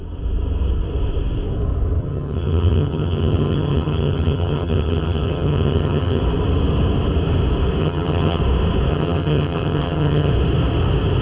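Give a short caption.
A 2023 KTM 500 EXC-F's single-cylinder four-stroke engine pulls away and accelerates up through the gears, its note rising again and again.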